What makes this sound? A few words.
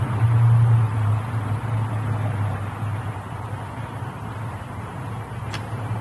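background noise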